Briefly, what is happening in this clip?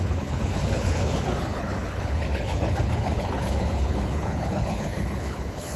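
Freight train of covered hoppers and boxcars rolling past at speed: a steady rumble of steel wheels on the rails that swells and eases as the cars go by.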